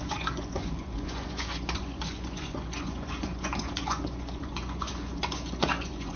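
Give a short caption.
Belgian Malinois eating chicken from a plate.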